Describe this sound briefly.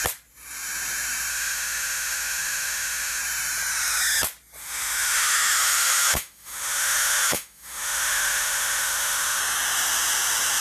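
High-voltage arc from a flyback transformer lead drawn to a metal chassis.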